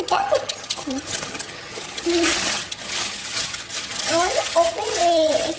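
Clear cellophane gift-basket wrap crinkling as children's hands grab and pull at it, with irregular crackles.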